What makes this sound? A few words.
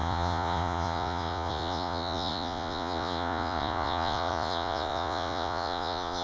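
birds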